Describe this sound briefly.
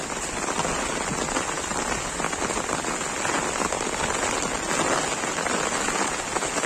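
Heavy monsoon rain falling steadily, hitting an umbrella held overhead and the wet ground around.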